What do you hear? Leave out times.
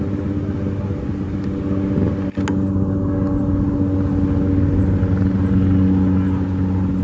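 Cessna 208 Caravan's single Pratt & Whitney PT6A turboprop and propeller droning steadily in flight, a constant pitched hum.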